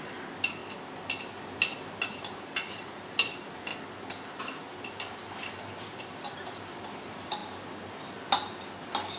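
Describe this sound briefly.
A spoon clicking and scraping against the inside of a small plastic jar as thick chilli paste is scooped out.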